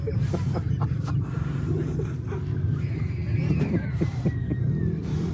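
A boy blowing hard and repeatedly at a knot on a rope, heard as a steady low, windy rumble.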